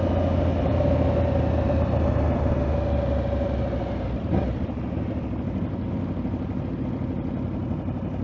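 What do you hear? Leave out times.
Yamaha R1 inline-four sport bike engine heard from the rider's position, running steadily under way.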